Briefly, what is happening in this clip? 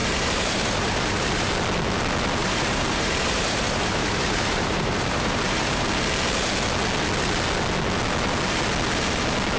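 Extremely loud, heavily distorted and clipped audio.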